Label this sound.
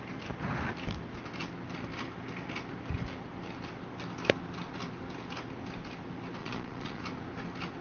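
room tone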